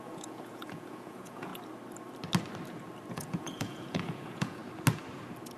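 Basketball bouncing on a hardwood court: several irregular sharp thumps, the loudest about two and a half seconds in and again near the end, with a brief high squeak just before the middle.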